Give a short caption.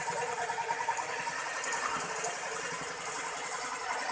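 Electric scroll saw running, its thin blade chattering up and down as it cuts through a wooden panel along a traced pattern.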